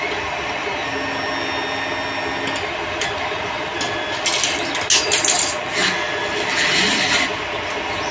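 Steady faint room hum, then about halfway in several seconds of irregular scraping and rubbing with small clicks as a rubber GT2 timing belt is pulled and fed around a 3D printer's plastic idlers and carriage.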